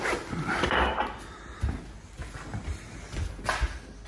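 A few knocks and rustles of household items being handled, the loudest knock about a second in and a short cluster of taps near the end.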